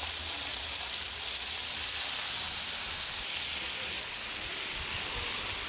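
Marinated chicken pieces sizzling in hot oil on a flat iron tawa: a steady frying hiss, with a low hum underneath.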